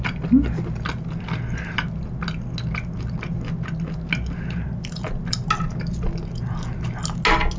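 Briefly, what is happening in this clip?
Close-miked chewing of grilled beef intestines (gopchang), with wet mouth clicks and smacks and the odd tap of metal chopsticks against the grill pan.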